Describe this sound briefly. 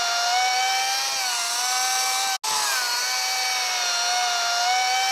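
Greenworks 40-volt cordless electric chainsaw cutting through a fallen tree trunk: the motor and chain whine, the pitch dipping and recovering as the chain loads in the wood.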